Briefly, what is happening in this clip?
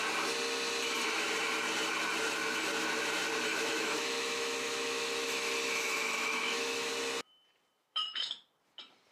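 Wilton belt grinder running steadily with the 4140 steel swage held against the belt, cleaning up the welded tool.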